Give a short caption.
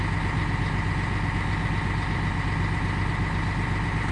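Volvo FH12 dump truck's diesel engine idling steadily.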